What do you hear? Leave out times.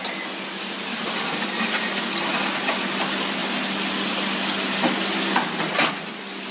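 Volvo excavator's diesel engine running steadily over the rush of water through a rocky channel, with four sharp knocks as the bucket strikes stone.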